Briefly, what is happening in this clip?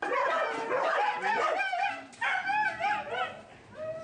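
Dogs in rescue kennels yipping and whining.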